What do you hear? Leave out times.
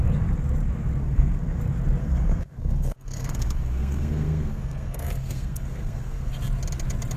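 Steady low rumble of a small car driving, engine and road noise heard from inside the cabin.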